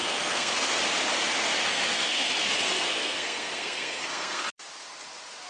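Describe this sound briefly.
E4 series double-decker Shinkansen passing through a station at speed in heavy rain.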